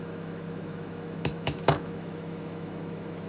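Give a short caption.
Kitchen scissors snipping through slices of deli meat.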